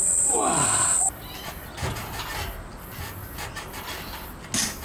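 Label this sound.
insects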